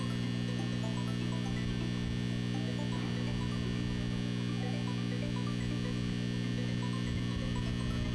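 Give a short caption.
Steady mains hum from a home-built arc welder's four microwave oven transformers, energised and idling with no arc struck.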